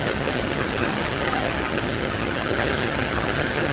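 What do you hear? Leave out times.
Clear river water flowing over stones, a steady rushing.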